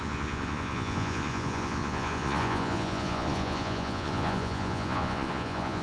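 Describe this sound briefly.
Concrete mixer with lift running on test.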